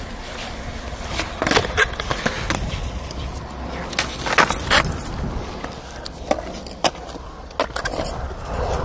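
Skateboard wheels rolling on a concrete plaza, broken by a series of sharp clacks of the board hitting the ground. The loudest come about two seconds and four and a half seconds in.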